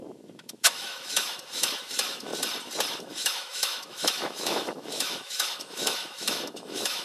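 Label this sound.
car starter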